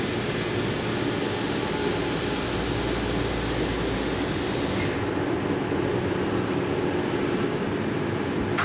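CNC machining center face milling an aluminum block under flood coolant: a steady machine hum with a hiss of coolant spray and cutting. The hiss drops away about four and a half seconds in, and a brief louder rush comes near the end.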